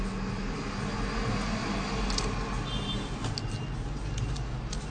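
Steady background rumble and hum, with a few light clicks in the second half as a tablet's circuit board is handled and pressed into its plastic frame.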